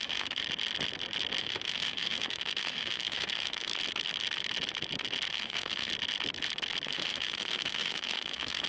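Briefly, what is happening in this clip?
Mountain bike clattering and rattling over a rough dirt and gravel trail, a dense run of small knocks from the frame and tyres on stones, over a steady high hiss.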